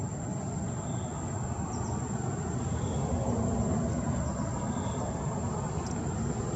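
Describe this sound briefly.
Outdoor ambience: a steady low rumble of distant traffic under a constant high-pitched insect drone.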